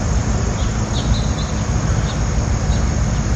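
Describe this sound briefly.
Steady, unbroken high-pitched trilling of crickets, over a constant low background rumble.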